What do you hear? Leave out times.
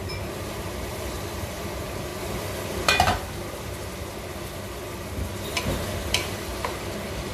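Aluminium pot lid lifted off a pot of tomatoes and onions sautéing.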